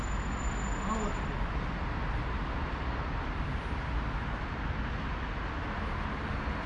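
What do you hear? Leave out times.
Steady city traffic noise, heaviest in the low rumble.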